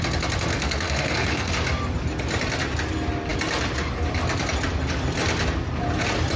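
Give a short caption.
Hydraulic excavator's diesel engine running under load with a dense, rapid rattling clatter of demolition work, and now and then a brief squeal.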